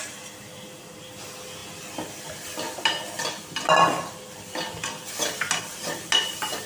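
A spoon stirring and scraping wet masala in a stainless-steel pan over a light sizzle, with a few sharp metal scrapes and clicks in the second half, the loudest about three and a half seconds in.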